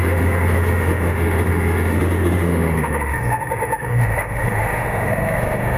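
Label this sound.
go-kart engine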